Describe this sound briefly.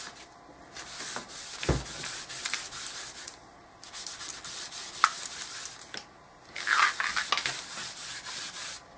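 A baby wipe scrubbing over Gelato crayon colour on a chipboard board, blending it.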